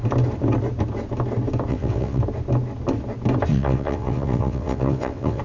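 Refrigerator light bulb being screwed by hand into its plastic socket and housing: a run of small, irregular scratching clicks as the bulb turns and fingers rub the housing. A low steady hum sits underneath.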